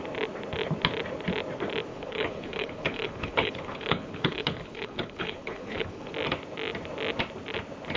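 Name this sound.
telephone clock radio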